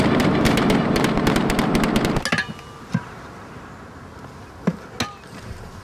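Rapid crackle of small-arms gunfire, many shots a second, cutting off suddenly about two seconds in. After that, a few single knocks and scrapes of a spade digging in soil around a metal container.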